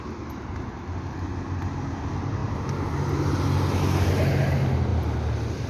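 Car road and engine noise while driving through city streets, a steady low rumble that swells louder about three and a half seconds in and eases off near the end.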